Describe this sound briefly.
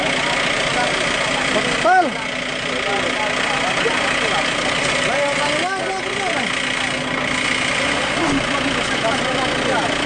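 A vehicle engine idling steadily close by, under the scattered talk of a crowd of men.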